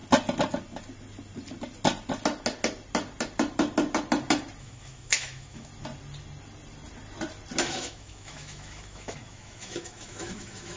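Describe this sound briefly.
Bread dough being pricked with a fork on a metal tray: quick runs of taps, the tines clicking against the metal.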